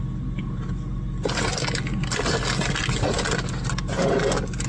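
Crinkling and rustling of plastic snack packaging, made up of many short crackles, starting about one and a half seconds in, over a steady low hum.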